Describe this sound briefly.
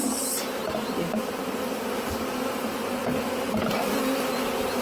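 Honeybees buzzing steadily around an open nuc hive.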